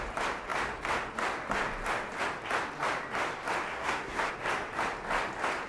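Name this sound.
applause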